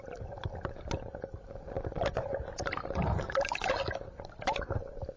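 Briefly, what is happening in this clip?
Muffled underwater water noise: sloshing and gurgling with irregular knocks and clicks, over a faint steady hum.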